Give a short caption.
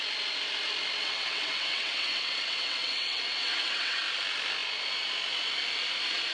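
The Turbonator, a red handheld electric power tool fitted with a round tip, running steadily while pressed against a patient's lower back: a loud, even motor buzz with a thin high whine over it.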